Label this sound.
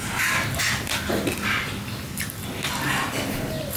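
animal call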